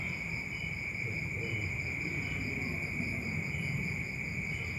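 Crickets chirring in a steady, continuous high trill, with a second, pulsing trill above it and short chirps now and then.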